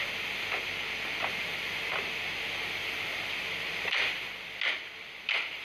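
Ceremonial honour guard's drill: a run of sharp, evenly spaced strikes about 0.7 seconds apart. They are faint at first and much louder from about three and a half seconds in.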